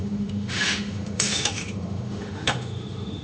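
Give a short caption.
A spoon scraping and knocking against a bowl as spoonfuls of yogurt go onto raw chicken for a marinade: a few short scrapes and a light tick over a faint steady hum.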